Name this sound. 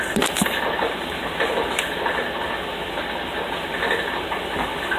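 phone handling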